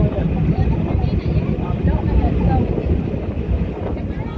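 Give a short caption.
Wind rumbling on the microphone, with indistinct chatter from people standing nearby.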